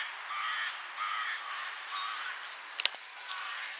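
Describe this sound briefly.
A crow cawing repeatedly in a steady run of short calls.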